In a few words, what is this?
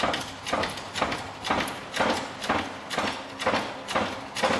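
workshop press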